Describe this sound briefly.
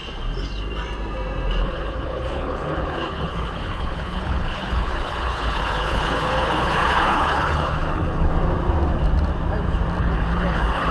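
Interior sound of a car driving in city traffic.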